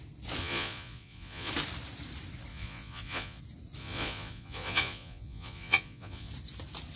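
Dry sugarcane leaves and weeds rustling and crackling as they are cut and pulled away low among the stalks by hand, in irregular swishes roughly once a second. A single sharp snap, the loudest sound, comes about five and a half seconds in.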